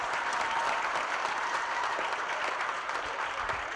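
An audience of schoolchildren clapping: dense, steady applause that begins to die away near the end.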